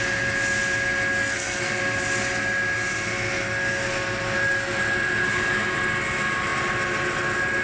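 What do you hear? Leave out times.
Wood pellet mill line running: a steady, loud machine drone with several constant whining tones over a hiss.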